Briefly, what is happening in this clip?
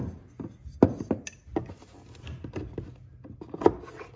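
Oak floorboard being knocked into place with a flooring pull bar and mallet: about a dozen irregular wooden knocks and thuds as the last board is driven tight against the baseboard.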